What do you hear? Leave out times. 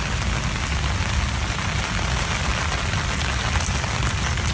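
Steady rain falling on grass and mud, an even hiss.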